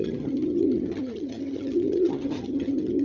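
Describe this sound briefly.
Racing pigeon cocks cooing and calling together, a dense unbroken chorus of overlapping low coos: widowhood cocks excited by the hens being let in, calling them to the nest boxes.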